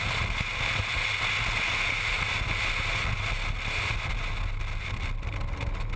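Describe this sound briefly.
Ford Mustang driving on a race track, heard from a camera mounted outside the car: engine and road noise under heavy wind rumble on the microphone.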